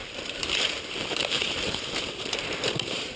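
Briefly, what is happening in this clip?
Leaves and twigs rustling and crackling close to the microphone as someone pushes through dense brush by hand, with scattered sharp snaps of small branches.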